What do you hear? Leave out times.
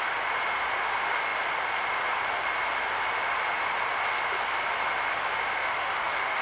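Night insects chirping.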